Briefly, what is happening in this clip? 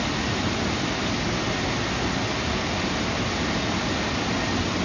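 Automatic car wash dryer blowers running, a loud, steady rush of air during the final drying stage of the wash.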